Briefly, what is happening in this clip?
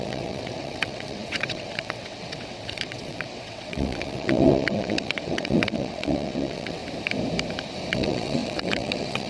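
Steady rain falling.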